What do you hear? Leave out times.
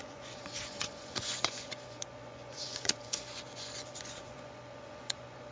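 Paper ephemera pieces, cardstock cards and a die-cut paper frame, being handled: faint rustles and light clicks of paper against paper and fingernails, with a few brief swishes as pieces slide past each other.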